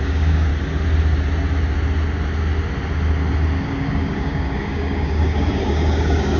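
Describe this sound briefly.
Class 175 Coradia diesel multiple unit's underfloor Cummins engines idling with a steady deep hum.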